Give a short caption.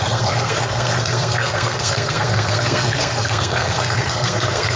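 Squid and eggplant stew in coconut milk simmering in a pan, a faint steady bubbling and crackling over a low hum.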